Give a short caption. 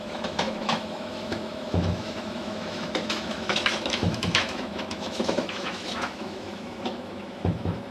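Samsung CLP-365 colour laser printer printing a page: a steady hum of its motors with a constant tone, broken by scattered clicks and knocks as the sheet feeds through and comes out into the tray.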